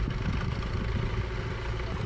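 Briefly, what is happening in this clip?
Tractor-based backhoe loader's engine running steadily at idle.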